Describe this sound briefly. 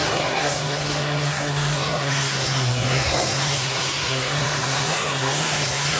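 International Harvester DT-358 six-cylinder diesel with a Holset HX60 turbo, running flat out under full load as the pulling tractor drags the sled.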